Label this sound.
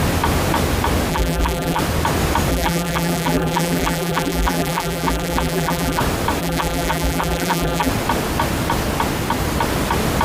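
ticking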